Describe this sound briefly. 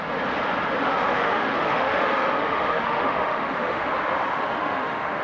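Jet engines of a Boeing 777-300ER during landing rollout.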